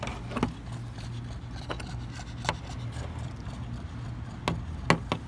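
Scattered light clicks and taps of a clear plastic jar and its lid being handled and set down on concrete, over a low steady rumble.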